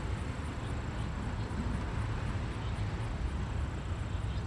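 Steady outdoor background noise, mostly a low rumble like wind on the microphone or distant traffic, with a faint high ticking repeating about three times a second.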